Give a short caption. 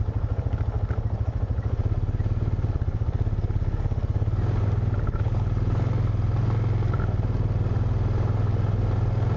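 ATV engine running at a steady pace as the quad rides along a dirt trail: a low, even drone.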